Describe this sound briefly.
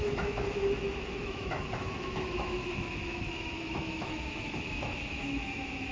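Seibu 6000 series electric train with a SiC-VVVF inverter running into the station, its wheels clicking over rail joints and points.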